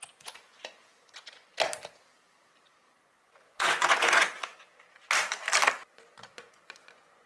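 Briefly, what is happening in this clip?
Food-prep handling sounds: scattered clicks, knocks and rustles as ingredients go into a plastic chopper cup and utensils are handled.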